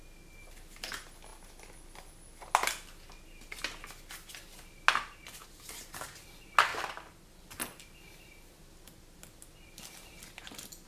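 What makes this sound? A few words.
hand tools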